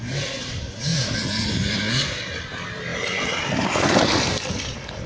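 Enduro motorcycle engine revving as the bike comes up and passes close by, loudest about four seconds in. The engine pitch rises and falls as the throttle is worked.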